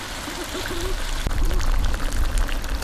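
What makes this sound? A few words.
pouring liquid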